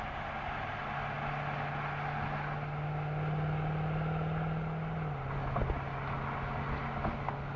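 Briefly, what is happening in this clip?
Mercedes-Benz CLS55 AMG's supercharged 5.4-litre V8 exhaust, recorded at the rear tips while driving on the highway.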